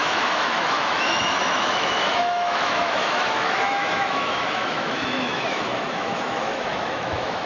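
Large arena crowd noise: a steady wash of many voices, with a few brief higher calls standing out about one and a half to two and a half seconds in.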